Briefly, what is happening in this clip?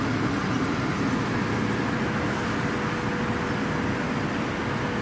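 Flexographic printing press running: a steady mechanical whir from its turning rollers, with a faint steady hum that fades in and out.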